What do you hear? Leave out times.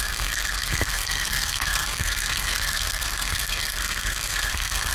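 An egg frying in a pan: a steady sizzle of dense fine crackles over a continuous high, wavering squeak.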